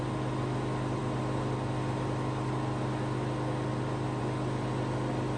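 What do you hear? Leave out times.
Harvest Right freeze dryer running in functional test with its vacuum pump and freezer refrigeration both on: a steady machine hum with a strong low drone. The vacuum is holding at about 1400 mTorr and will not pull lower, a pressure leak that the owner thinks is at the epoxy plug.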